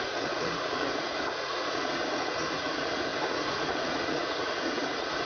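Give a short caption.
Electric hand mixer running steadily, its beaters creaming margarine and sugar in a glass bowl.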